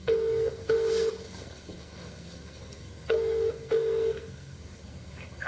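Telephone ringback tone heard over a speakerphone: two double rings, each a pair of short buzzing tones, the caller waiting for the other end to pick up. A voice comes in near the end as the call is answered.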